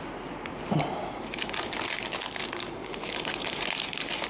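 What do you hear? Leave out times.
Foil wrapper of a Pokémon trading card booster pack crinkling as it is torn open and the cards are slid out. Two spells of crackly crinkling.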